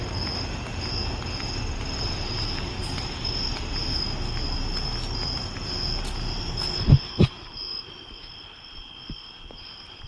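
Crickets chirping in a steady, softly pulsing high trill, over a low rumble. About six and a half seconds in, two sharp thumps come close together and the rumble drops away, leaving the crickets with a few faint ticks.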